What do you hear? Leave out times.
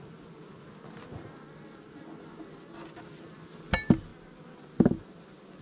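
Honeybee colony humming steadily in an opened wooden hive box.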